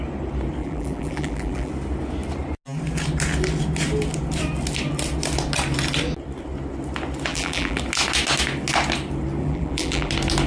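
Plastic snack packets crinkling as they are handled, and scissors snipping one open. Clusters of sharp crinkles and snips come over a low steady hum, loudest about eight seconds in.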